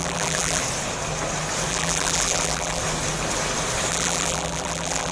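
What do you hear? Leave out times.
Goat liver masala sizzling in its pan on a lit stove: a steady hiss with a low hum underneath.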